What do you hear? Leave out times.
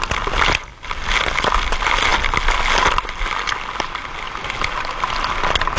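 Water rushing and splashing around a rider sliding down a water slide, heard up close from a rider-worn camera.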